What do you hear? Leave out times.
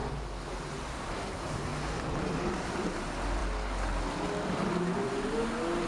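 Niigata NR653 rotary snowplow's diesel engine running as the machine drives off.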